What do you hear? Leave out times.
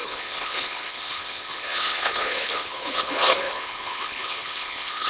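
Angle grinder running a disc against steel, with a hiss of grinding. The motor's whine repeatedly drops in pitch as the disc is pressed into the metal and climbs back as the pressure eases.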